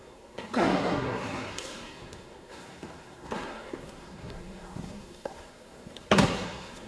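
Three separate thumps a few seconds apart, the last one the loudest, each trailing off in the room's echo.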